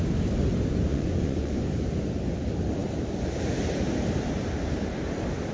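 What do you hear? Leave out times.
Ocean surf breaking and washing ashore, with wind buffeting the microphone.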